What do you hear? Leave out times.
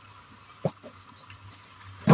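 Cooking oil trickling and dripping from a bottle into a metal pot, with faint scattered small clicks.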